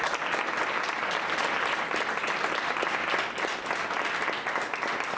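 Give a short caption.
Audience applauding.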